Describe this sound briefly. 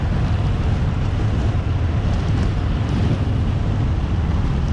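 2018 Harley-Davidson Fat Bob's Milwaukee-Eight V-twin engine running steadily under way, with wind noise over a handlebar-mounted GoPro microphone.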